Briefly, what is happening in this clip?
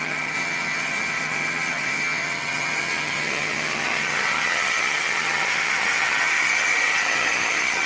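Sport motorcycle's engine pulling in third gear, its revs climbing steadily as it accelerates, with wind noise rushing over the bike-mounted camera.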